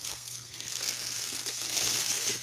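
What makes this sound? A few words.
plastic bag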